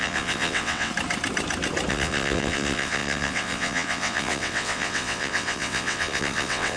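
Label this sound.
tractor engine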